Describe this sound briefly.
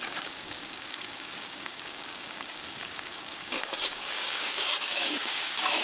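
Butter melting and sizzling in hot oil with chopped onions, garlic and green chillies.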